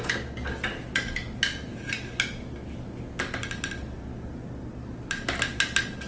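Assembled metal cleaning rod with a cloth patch on its tip being pushed through an AR-15 barrel, clicking and clinking against the metal in quick runs of small sharp knocks. The knocks pause briefly about halfway through, then start again near the end.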